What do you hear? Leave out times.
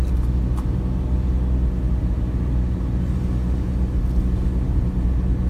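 A car driving on a rough mountain road: a steady low rumble of engine and tyres, the engine note shifting up and down a few times, with a few light knocks from bumps.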